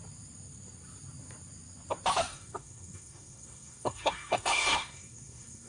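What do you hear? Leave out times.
Wild rooster calling.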